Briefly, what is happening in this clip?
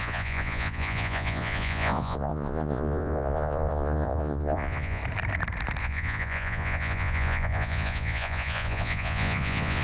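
Loud wind and driving rain on a jet ski's bow camera as the jet ski runs through choppy water, with a steady low rumble under the noise.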